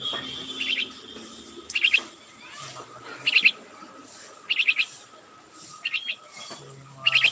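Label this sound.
myna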